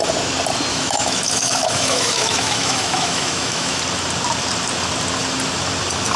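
Water pouring from a plastic bottle into an aluminium cook pot, a steady faint trickle, measuring out water for a boil test. A few light clicks come in the first second or so.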